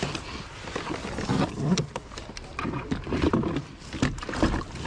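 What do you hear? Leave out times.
Paddle and gear being handled in a plastic fishing kayak: irregular knocks, clunks and rattles against the hull, spread unevenly through the stretch.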